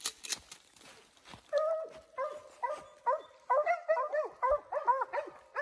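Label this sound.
dog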